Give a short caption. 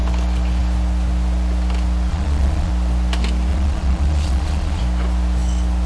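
A steady low hum.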